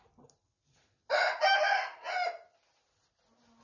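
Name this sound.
chicken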